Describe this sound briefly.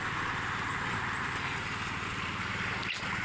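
Muddy sand-and-water tailings slurry rushing out of a tin mine's wooden sluice outlet, over a steady low engine hum.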